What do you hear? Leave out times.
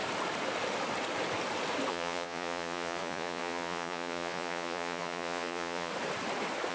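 Shallow rocky stream rushing over stones: a steady rush of water with no letup.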